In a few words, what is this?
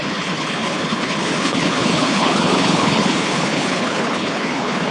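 ambient noise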